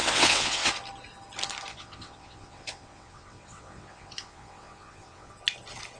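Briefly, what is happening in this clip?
Paper wrapping around a lamb yiros rustling and crinkling as hands peel it back.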